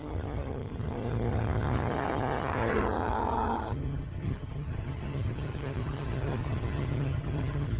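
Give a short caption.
Porsche Cayman S six-cylinder engine and exhaust under hard acceleration.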